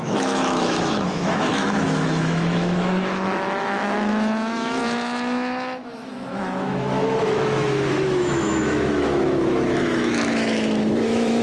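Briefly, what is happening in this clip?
1965 Ford GT40's V8 racing hard, its revs climbing and falling again and again through gear changes.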